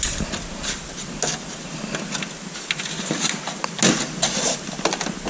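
Light clicks and knocks of a thin client's plastic case being handled, turned over and set down on a wooden table, with one sharper knock about four seconds in.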